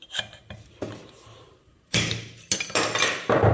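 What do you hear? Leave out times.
Metal clinks and knocks of a rusty hand plane being taken apart: a steel punch is struck against a plane part clamped in a vise, and loose metal parts clatter. Scattered single taps come first.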